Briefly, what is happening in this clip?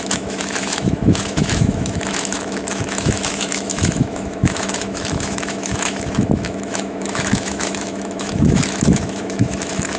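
Paper burger wrapper rustling and crinkling in irregular bursts as it is folded by hand around a sandwich, over a steady low hum.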